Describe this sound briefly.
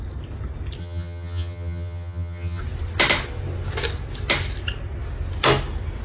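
Close-up eating sounds of a man eating fried fish and rice with his fingers: chewing.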